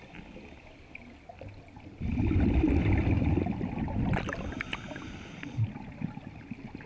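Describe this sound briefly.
Scuba diver breathing through a regulator underwater: a hiss on each inhale.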